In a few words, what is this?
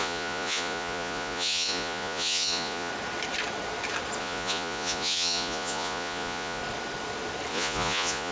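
animal hiss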